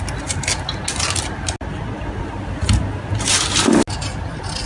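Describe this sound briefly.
Hand-peeling vegetables with a small knife over a plastic colander.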